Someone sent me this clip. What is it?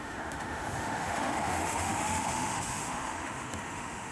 Sound effects > Vehicles
car rain 06
car, engine, rain, vehicle